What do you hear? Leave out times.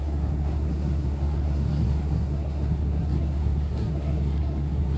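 A ferry's diesel engines running with a steady low drone and a few steady hums above it, heard from the open deck as the ferry slows and manoeuvres into its berth.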